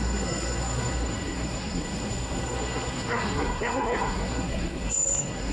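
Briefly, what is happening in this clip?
Steady city street traffic noise.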